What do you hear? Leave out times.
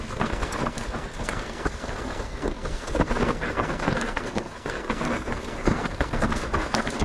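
Mountain bike riding fast down a rough dirt trail: tyres rumbling over dirt and roots, with constant rattling and knocking from the bike over bumps and wind buffeting the camera microphone.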